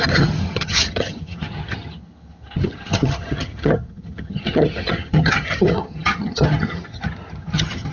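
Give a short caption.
Cistern-to-pan bolts on a close-coupled toilet being undone by hand: scattered clinks and scrapes.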